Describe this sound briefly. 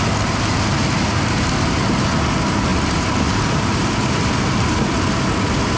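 John Deere combine running steadily as its corn head feeds dry corn stalks into the machine.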